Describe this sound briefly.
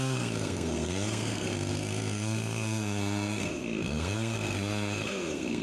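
Husqvarna chainsaw running at high revs while cutting into a boxelder trunk, the engine pitch dipping briefly under load several times.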